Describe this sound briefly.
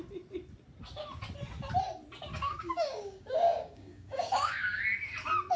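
A toddler laughing hard and high-pitched in repeated bouts while being play-wrestled and held upside down.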